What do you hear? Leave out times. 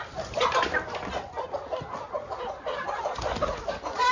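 A flock of hens and roosters clucking without pause.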